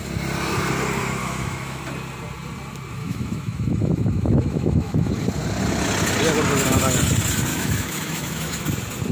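A vehicle engine running steadily at idle under men's voices, with metallic clanks of tools being worked on a truck wheel around the middle.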